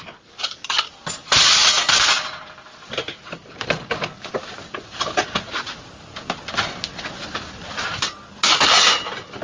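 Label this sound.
jigsaw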